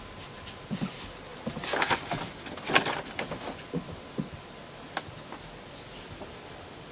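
Light handling noise: a cluster of clicks, knocks and rustles about one to three and a half seconds in, the loudest a sharp knock about three seconds in, then a few scattered ticks.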